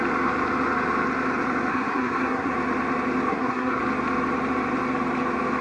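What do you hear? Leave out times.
Steady engine hum, holding one pitch and level throughout.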